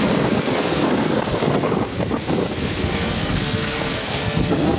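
Mariner waterproof quadcopter's propellers and motors whirring as it hovers close by and then climbs away, with strong wind buffeting the microphone.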